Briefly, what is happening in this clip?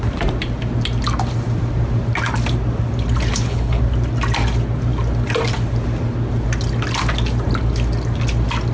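Dye liquid dripping and splashing back into a tub as a wet wool skein is dipped into the dye bath and lifted out: irregular drips and small splashes, over a steady low hum.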